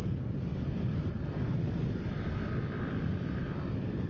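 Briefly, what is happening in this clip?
Motorcycle riding on the road, heard through an action camera's external mic: a steady low rumble of wind and engine.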